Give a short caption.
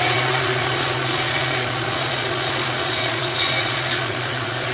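Mini tabletop bandsaw running steadily, with a sawing, rubbing sound.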